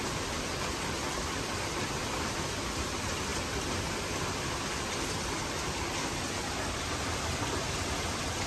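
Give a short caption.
Heavy downpour of rain falling on trees, shrubs and a paved path: a steady, even hiss without breaks or thunderclaps, like an air conditioner blowing.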